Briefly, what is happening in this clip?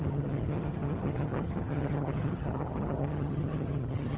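Motor scooter riding at road speed: wind buffeting the microphone over the steady hum of the scooter's engine.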